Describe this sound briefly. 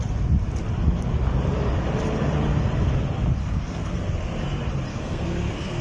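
Nissan bus's diesel engine running as the bus creeps forward and turns, with wind buffeting the microphone.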